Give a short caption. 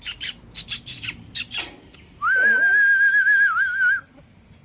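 Quick runs of sharp clicking sounds, like those made to call a puppy.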